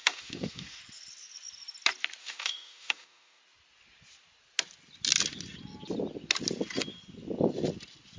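Axe chopping thin branches on a log: an irregular series of sharp chopping knocks of the blade through wood into the block, with a short pause about three seconds in and quicker blows after it.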